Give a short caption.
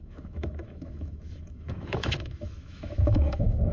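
Handling noises on a fishing kayak: irregular knocks and rubbing against the hull and gear.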